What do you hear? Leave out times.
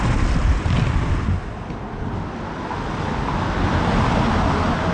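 Inline skate wheels rolling over paving with wind buffeting the microphone, a steady rumble and hiss.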